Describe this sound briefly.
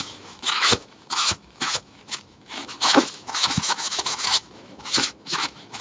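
Wad of paper towel rubbed in short, quick strokes over a wooden saw handle, wiping on wood dye.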